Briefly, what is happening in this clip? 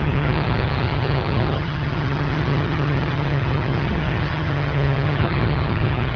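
Paramotor engine and propeller running steadily in cruising flight, a constant loud drone.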